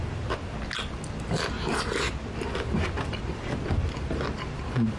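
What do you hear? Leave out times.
Close-miked chewing of crisp sour green mango, with irregular crunchy bites and wet mouth sounds.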